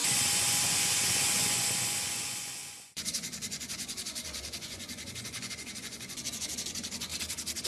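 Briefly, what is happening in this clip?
A power sander's spinning disc grinding the thread wrapping off a wooden knife handle, its motor whining steadily with a hiss of abrasion.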